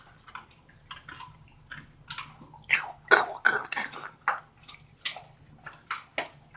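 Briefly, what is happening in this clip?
A dog chewing and crunching a dog biscuit.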